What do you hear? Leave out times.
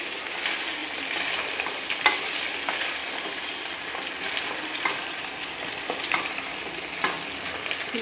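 Chopped vegetables sautéing in a stainless steel pot: a steady sizzle, with scattered knocks and scrapes as a wooden spatula stirs them against the pot.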